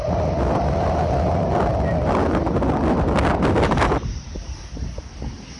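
Loud wind buffeting the microphone for about four seconds, crackling toward the end, then cutting off suddenly, leaving a softer low rush of wind and surf.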